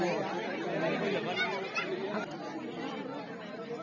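Spectators chattering, many voices talking over one another at a fairly even level.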